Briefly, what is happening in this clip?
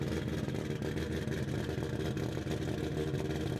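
BMW E30 M3 with a swapped-in 1100 hp Toyota Supra engine idling steadily through its side-exit exhaust.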